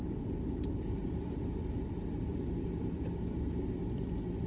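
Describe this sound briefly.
Car engine idling, a steady low rumble heard from inside the cabin.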